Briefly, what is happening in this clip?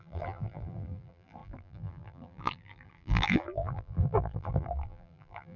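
Water sloshing and gurgling around a submerged camera.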